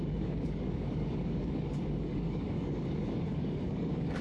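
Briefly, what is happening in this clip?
Steady cabin noise inside an Airbus A320 on its descent: the low, even rumble of the engines and the airflow over the fuselage, with a few faint clicks.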